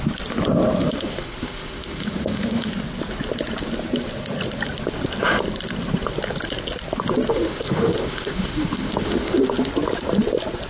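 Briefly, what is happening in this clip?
Underwater sound picked up by a camera in its housing.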